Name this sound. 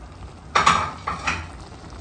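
cooking pan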